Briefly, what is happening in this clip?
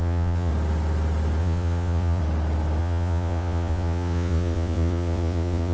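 Cessna 172's single piston engine and propeller running steadily at cruise, heard inside the cabin as a loud, constant low drone.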